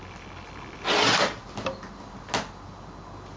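Rotary cutter drawn once along an acrylic ruler, slicing through four layers of folded cotton fabric on a cutting mat: one quick cut lasting under half a second, about a second in. Two light clicks follow.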